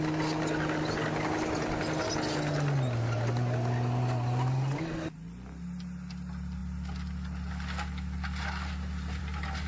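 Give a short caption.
Heavy diesel engines of a bulldozer and a dump truck running. The first engine is loud and steady, its pitch drops for a moment and climbs back.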